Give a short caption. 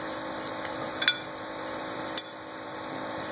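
Three light, scattered clinks of a fork against a bowl as a child scoops spaghetti, over a steady low room hum.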